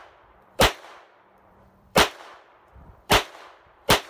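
Smith & Wesson Victory SW22 .22 LR semi-automatic pistol firing Aguila Super Extra copper-plated hollow points: four sharp shots about a second apart, each dying away quickly.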